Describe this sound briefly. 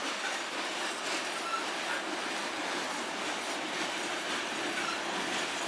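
Freight train of covered hopper cars rolling past close by.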